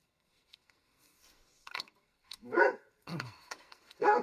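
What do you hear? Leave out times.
DeWalt cordless drill spinning a flexible dryer-vent cleaning rod and brush in the vent duct, with a steady high motor whine.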